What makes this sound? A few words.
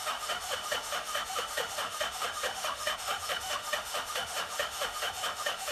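aircraft engine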